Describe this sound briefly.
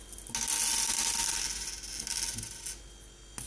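Craft materials being handled on a tabletop.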